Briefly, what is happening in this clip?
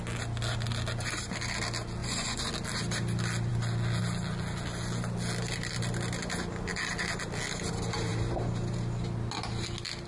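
A metal wire being pushed and worked into a foam model-airplane wing: irregular scraping and scratching of the foam against the wire, with small clicks from handling, over a steady low hum.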